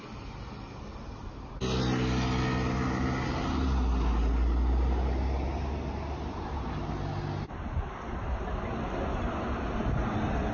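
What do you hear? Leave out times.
Electric city buses and street traffic heard outdoors: mainly tyre and road noise from buses driving by, with no engine sound. The sound changes abruptly several times.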